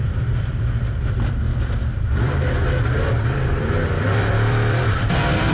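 Dirt late model race car's V8 engine heard from inside the cockpit while lapping a dirt oval. It runs steadily, then gets louder and fuller about two seconds in as the driver gets back on the throttle.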